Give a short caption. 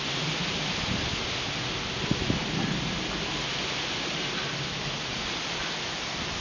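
Loud, strong wind rushing through the leaves and branches of birch and pine trees, swelling and easing in gusts, with low rumbling buffets of wind on the microphone during the stronger gusts.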